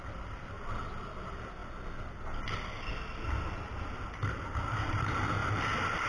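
Ambience of an indoor futsal game in a large, bare sports hall: a low rumbling din of play, with a louder thud about five seconds in.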